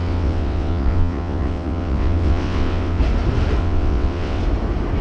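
Steady low rumble of the ferry Isle of Innisfree's engines as the ship manoeuvres close in, with a steady hiss of wind and water over it.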